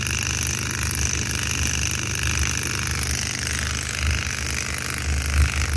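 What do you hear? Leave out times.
Kontax Manson-type hot air engine, its piston coated in tungsten disulphide, running fast and very nearly silent: only a faint, steady low chuffing.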